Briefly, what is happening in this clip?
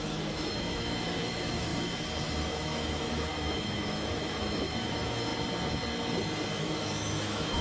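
Four-head CNC wood router running, its high-speed spindle motors giving a steady whine of several high tones over a noisy mechanical hum.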